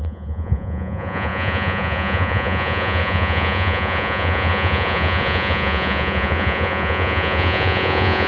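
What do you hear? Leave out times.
Diesel engine of a motor grader running steadily under load as it grades dirt.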